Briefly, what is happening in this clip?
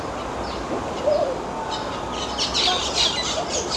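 Birds chirping over steady outdoor background noise.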